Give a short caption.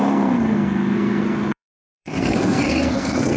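Loud car engines and exhaust as cars drive past and accelerate away.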